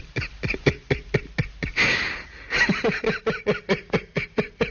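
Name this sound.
laughter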